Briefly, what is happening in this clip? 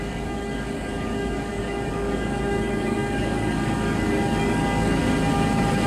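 Bombardier TRAXX Class 186 electric locomotive passing close by at the head of a container freight train. Its steady whine of several held tones sits over the rumble of the wheels and grows louder as it draws level.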